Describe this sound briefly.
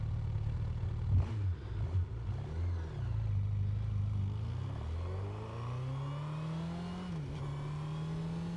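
Honda CB1000R's inline-four engine heard from the bike as it pulls away.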